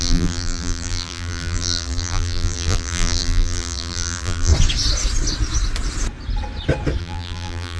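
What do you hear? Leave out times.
Outdoor ambience: small birds chirping over a low steady rumble.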